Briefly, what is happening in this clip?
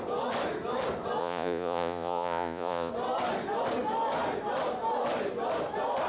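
A crowd of men chanting a Muharram lament together, with a steady beat of hand slaps from matam, ritual chest-beating, running through the chant.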